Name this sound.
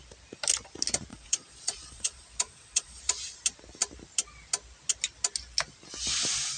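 handling noise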